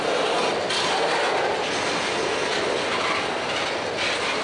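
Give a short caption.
Freight cars, bulkhead flatcars loaded with lumber and boxcars, rolling past close by on steel wheels.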